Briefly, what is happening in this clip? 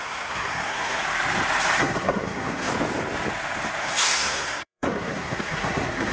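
2003 Freightliner ST120's Detroit Series 60 12.7-litre six-cylinder diesel running as the semi tractor drives.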